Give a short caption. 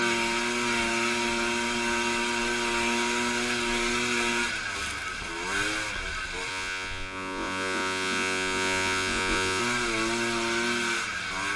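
Small single-cylinder two-stroke snowmobile engine running at high revs under race throttle.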